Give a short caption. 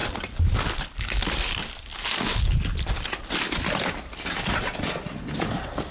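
Footsteps crunching over a heap of broken clay roof tiles and burnt debris: irregular crunches and scrapes of tiles shifting and cracking underfoot.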